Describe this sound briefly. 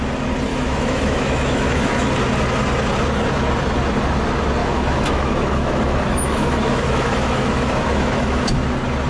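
Volvo VNL860 semi tractor's diesel engine idling steadily.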